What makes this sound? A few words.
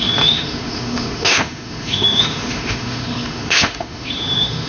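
cricket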